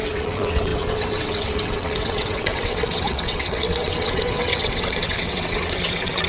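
Steady trickle of running water.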